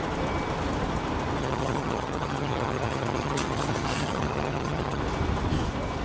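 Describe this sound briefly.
DAF XF semi-truck's diesel engine running as the truck creeps forward, the engine surging now and then. Several short air-brake hisses sound over it.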